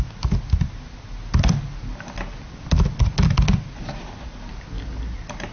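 Computer keyboard being typed on, in two quick runs of keystrokes about one and a half and two and a half to three and a half seconds in, with a few lighter clicks after.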